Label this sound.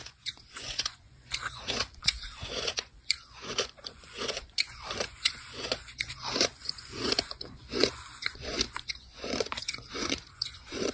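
chewing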